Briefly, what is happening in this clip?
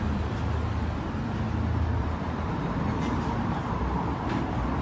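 Steady street traffic noise: road vehicles running past, with a low engine rumble that swells and fades as they go by.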